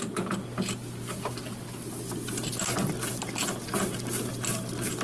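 Screwdriver tightening the spring-loaded corner screws of a CPU heatsink: a string of small, irregular metal clicks and ticks as the screws are turned down.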